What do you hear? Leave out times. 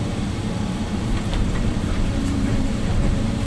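Excavator diesel engine running with its hydraulics working, heard from inside the cab.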